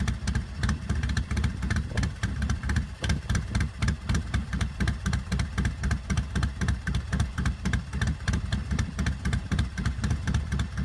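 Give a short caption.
A 2007 American Ironhorse Lone Star Chopper's carbureted 111-cubic-inch (1,820 cc) S&S V-twin idles steadily through its 2-into-1 exhaust. Its beat is a rapid, even pulsing.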